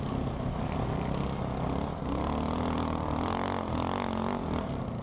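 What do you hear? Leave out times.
A quad's engine running hard, heard on board the riding machine, its revs repeatedly rising and falling as it accelerates and backs off through the track's bends.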